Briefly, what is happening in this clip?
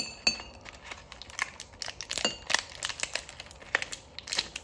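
Plastic blister packaging of gumballs crinkling and tearing as it is opened by hand.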